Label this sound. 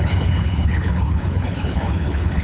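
freight train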